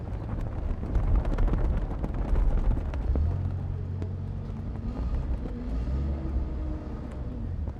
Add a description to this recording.
Wind and Banner, In front of the temple, Next to the pier, Zoom H6+Rode NT4